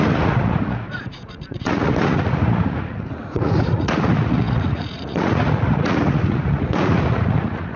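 Carbide shooting: milk churns charged with calcium carbide and water, lit one after another with a torch flame. About six loud bangs go off at irregular intervals, each dying away slowly over a second or so.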